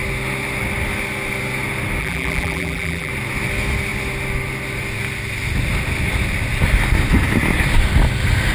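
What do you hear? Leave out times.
Motorboat under way at speed: a steady engine drone under wind and water rushing past the hull.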